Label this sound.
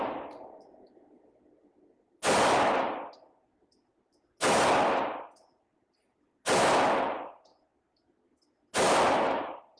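pistol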